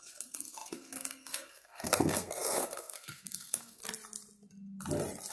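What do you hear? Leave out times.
Folded paper slips being unfolded by hand: irregular crinkling and rustling of paper.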